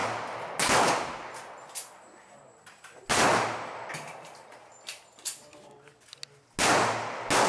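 Glock 9mm pistol firing five shots: a quick pair at the start, a single shot a couple of seconds later, then another quick pair near the end, each crack followed by a short decaying echo.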